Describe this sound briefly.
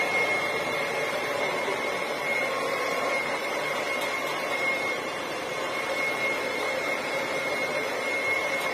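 Handheld hair dryer running steadily: an even rush of air with a thin, constant high whine on top. It is a personal-use dryer, not a salon model, and its user finds it weak.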